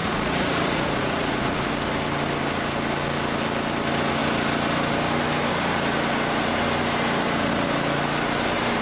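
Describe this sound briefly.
Toro Multi-Force tool carrier's engine running steadily while its power broom spins, sweeping icy snow off pavement: a steady engine hum under a dense rushing brush noise.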